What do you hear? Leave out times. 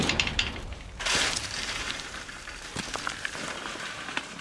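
Rocky dirt fill poured out of a plastic bucket onto the ground, a rush of soil and stones, among scattered knocks of rocks being set down on buried wire mesh.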